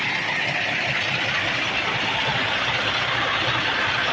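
Kenworth T800 diesel truck engine idling steadily, growing slightly louder toward the end.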